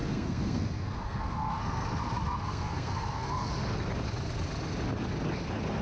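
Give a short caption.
Race kart engine running hard at racing speed, heard onboard with wind on the microphone.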